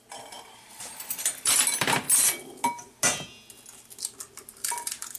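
Eggs being handled and knocked against a stainless steel mixing bowl, with a few sharp knocks and clinks. A couple of the knocks leave a brief metallic ring.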